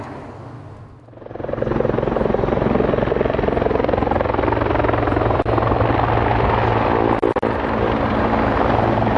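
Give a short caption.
Firefighting helicopter hovering low over water, its rotor running loud and steady with a constant low thrum.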